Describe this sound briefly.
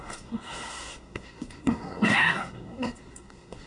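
Dog growling and yipping while play-fighting with a cat, with short scuffling knocks from paws on the couch.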